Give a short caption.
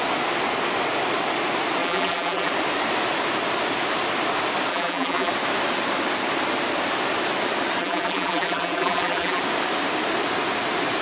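Whitewater rapids of a river running in high water, a loud steady rush.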